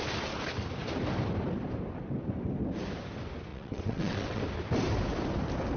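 Thunder: a continuous rolling rumble broken by sharp cracks, with fresh claps about three seconds in and again near four and five seconds.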